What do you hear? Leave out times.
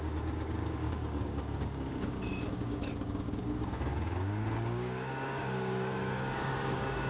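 Yamaha snowmobile engine running under way, its note dipping and recovering several times with speed.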